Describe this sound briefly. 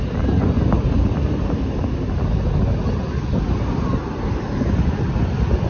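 Wind buffeting the microphone: a loud, gusting low rumble that swells and dips.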